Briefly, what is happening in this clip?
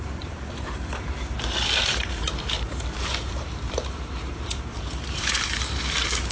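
Plastic clicks and coins clinking and rattling as the clear dust bin of a cordless vacuum, with pennies and debris in it, is handled and opened.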